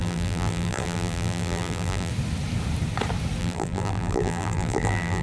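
Wooden spatula working crumbly flour dough in a stainless steel bowl, knocking sharply against the metal about five times, loudest a little before four and a half seconds in, over a steady low background rumble.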